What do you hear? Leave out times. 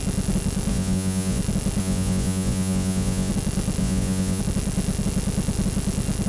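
Blank analog videotape playing back: a steady low buzz with a faint, thin high-pitched whine above it.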